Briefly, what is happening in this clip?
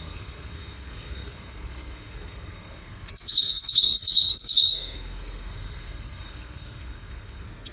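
European goldfinch singing.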